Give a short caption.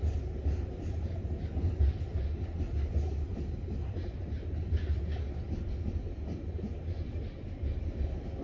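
Container wagons of a freight train rolling past at close range: a steady rumble of wheels on rail with repeated clicking as the wheels cross rail joints.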